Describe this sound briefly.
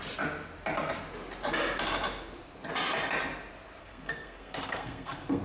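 Irregular metallic clanks, clinks and knocks from a hand-operated HDPE pipe butt fusion machine being worked by hand: its steel clamps and carriage being moved and adjusted, and its electric facing tool handled. A low hum runs underneath.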